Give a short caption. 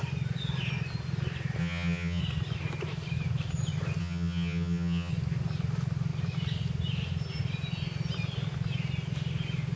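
Outdoor ambience: a steady low rumble with many faint, scattered bird chirps above it.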